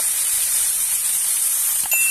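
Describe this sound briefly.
Beef rib pieces searing in hot lard in a cast-iron pan: a steady, even sizzle of meat frying as it browns.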